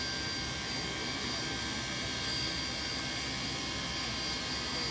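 Steam locomotive 3526, a NSW 35-class 4-6-0, blowing off steam from the top of its boiler: a steady hiss with a few faint high whistling tones in it.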